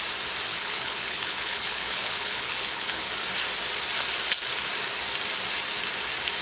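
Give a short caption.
Steady sizzling and hissing from a pot of cabbage and carrots cooking over heat. A few light clicks of metal tongs are heard as chicken pieces are laid on top.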